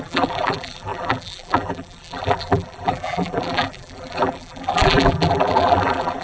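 Chimney inspection camera and its push rod knocking and scraping against the clay flue tiles as the camera is worked up the flue. Irregular clicks and scrapes, several a second, with a louder scrape about five seconds in.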